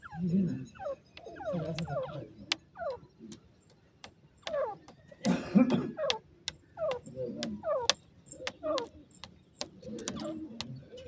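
Grey francolins giving short calls that slide downward in pitch, repeated irregularly, mixed with sharp ticks and a louder burst about five and a half seconds in.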